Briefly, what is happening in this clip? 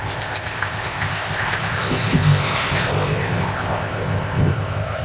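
Engines of a cycle race's following convoy, team cars and escort motorcycles, running steadily as they pass close by.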